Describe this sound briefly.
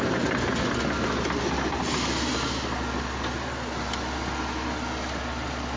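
Heavy diesel earthmoving machinery running.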